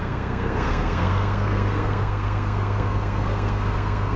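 Fishing boat's inboard diesel engine running under way with a steady low drone, growing louder about a second in and then holding steady.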